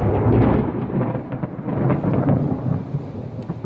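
Rolling thunder that builds to its loudest about half a second in, then rumbles on. Light rain runs underneath.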